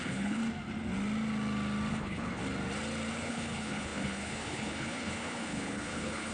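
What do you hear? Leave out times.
Mud-bog Ford pickup on tractor tires, its engine running hard at high revs through the mud.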